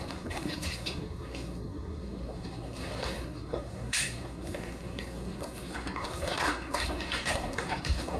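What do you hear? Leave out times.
A pit bull-type dog chewing a whole raw chicken, with irregular wet crunches and sharp cracks as it bites down.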